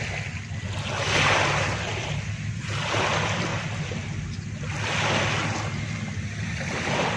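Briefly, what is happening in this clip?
Small waves breaking and washing up a sandy, pebbly shore.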